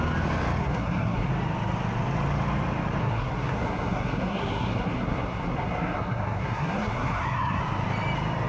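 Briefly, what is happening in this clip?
A Honda motorcycle's engine running steadily while riding through busy city traffic, with the noise of surrounding cars, vans and motorbikes.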